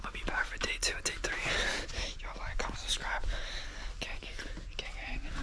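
A man whispering close to the microphone, his words breathy and unvoiced.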